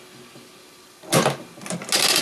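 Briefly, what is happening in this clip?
Brunsviga 90 TA adding machine's toothed-rack mechanism clattering through a subtraction stroke of its hand lever: two bursts of quick metallic clicks.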